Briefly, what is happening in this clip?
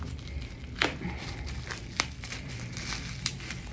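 Plastic wrapping crinkling as it is handled and pulled open by hand.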